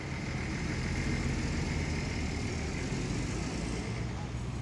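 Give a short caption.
Street traffic noise with a continuous low rumble of passing vehicles.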